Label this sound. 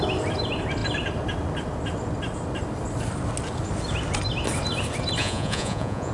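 animal call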